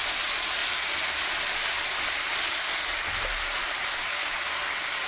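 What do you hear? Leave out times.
Thinly sliced wagyu beef sizzling in a pan of beef fat, soy sauce and brown sugar, a dense, steady frying hiss that slowly dies down as the liquid cooks.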